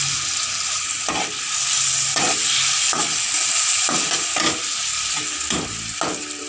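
Spice paste and sweet soy sauce sizzling in an aluminium wok while a slotted metal spatula stirs it. The spatula scrapes and clinks against the wok about once a second, most sharply near the end.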